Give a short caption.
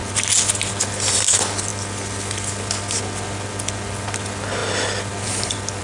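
Paper wrapper being torn and crinkled off an egg roll.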